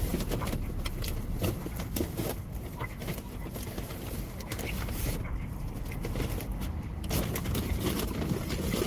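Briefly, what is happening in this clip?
A person chewing and smacking their lips while eating chicken nuggets, with many small mouth clicks.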